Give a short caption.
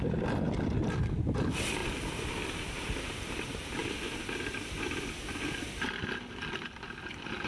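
Wheeled suitcase rolling and rattling over a rough dirt and gravel path.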